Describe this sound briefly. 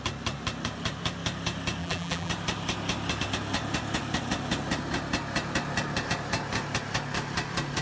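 1969 Arctic Cat Panther's Sachs 297 cc two-stroke engine idling with a steady, regular pulse.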